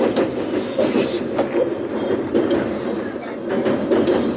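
Suburban electric train running, heard from inside the carriage: a steady rumble with irregular clatter and knocks from the wheels on the track.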